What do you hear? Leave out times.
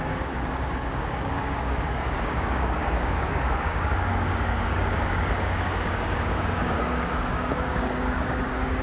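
A90 Toyota Supra driving slowly past.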